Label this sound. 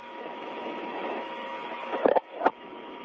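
radio static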